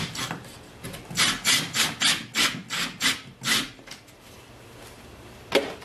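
Cordless drill driving a screw through a metal shelf bracket into the wall, in a run of short spurts, two or three a second, for about four seconds. A single sharp knock follows about five and a half seconds in.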